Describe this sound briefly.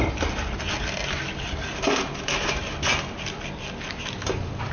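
Hand vegetable peeler scraping the skin off a taro root in short, irregular strokes, with a few louder scrapes.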